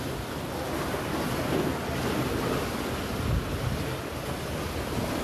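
Waves washing against a rocky shoreline, with wind buffeting the microphone and a heavier low gust about three seconds in.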